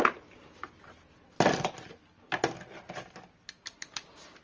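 Metal hand tools clinking and knocking on a wooden workbench as a T-handle socket wrench and the angle grinder are handled: a scatter of sharp clicks and taps, with a longer, louder scrape about one and a half seconds in.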